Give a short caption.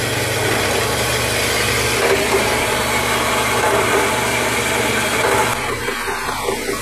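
JET horizontal metal-cutting bandsaw running, its blade cutting through a bar of 4140 alloy steel with a steady motor hum and the hiss of the blade.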